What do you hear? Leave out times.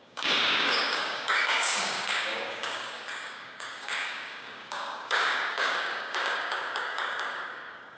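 A table tennis ball clicks back and forth between paddles and table, each sharp hit echoing briefly. There are two rallies of quick strikes.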